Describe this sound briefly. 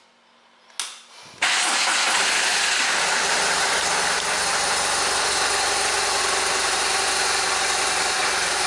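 BMW R 1200 RT's boxer twin engine started after two short blips.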